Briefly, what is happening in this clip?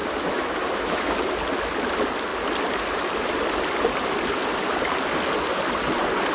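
Shallow stream running fast over a stony bed, a steady rushing and babbling of water.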